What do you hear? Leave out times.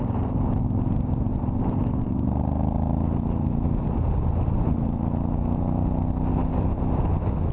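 Cruiser motorcycle engine running under way at road speed over steady wind noise.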